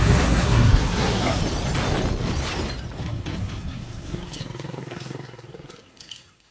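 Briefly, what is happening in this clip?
An explosion with shattering glass: a sudden loud blast.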